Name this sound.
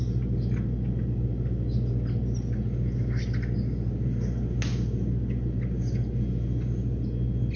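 songbird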